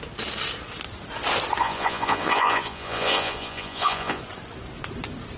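Metal camp cookware, a pan and a stovetop moka pot, knocked and scraped on a wire grill grate over a campfire: a string of sharp clinks and short scrapes, two of them with a brief metallic ring.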